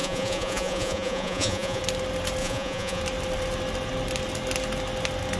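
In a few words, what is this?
angle grinder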